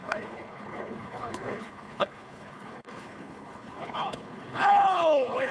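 People's voices calling out, with one loud, drawn-out shout near the end whose pitch falls. A single sharp knock comes about two seconds in.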